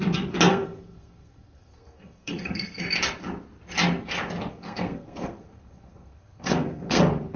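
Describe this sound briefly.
Clicks, taps and knocks of a stainless steel flag pole bracket and its screws being handled against an aluminum column while the bracket is positioned and the screws are fitted by hand. They come in several short clusters with quiet gaps between them.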